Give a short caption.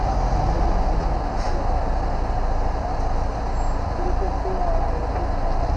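Steady running noise of vehicles at idle, with indistinct voices in the background.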